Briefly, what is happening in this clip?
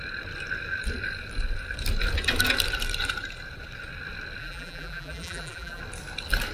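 Ride noise from a moving bicycle: scattered clicks, knocks and rattles over bumps, with a few louder low rumbling stretches and a steady whine throughout.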